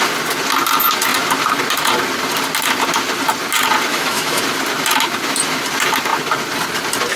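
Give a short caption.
Light metallic clicks and rattles as the mini lathe's four-jaw chuck and tooling are handled by hand.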